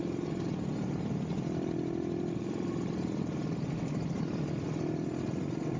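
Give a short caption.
Kawasaki Ninja 150RR's two-stroke single-cylinder engine under way, with a steady rush of wind.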